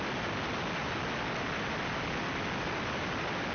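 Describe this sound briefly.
Steady rushing wind noise from airflow over a camera mounted outside a small floatplane in flight, with no distinct engine or propeller tone standing out.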